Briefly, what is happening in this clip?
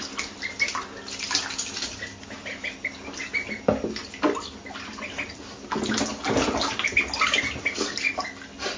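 Ducklings splashing and paddling in bathwater, with short high peeps scattered throughout and a few sharper splashes.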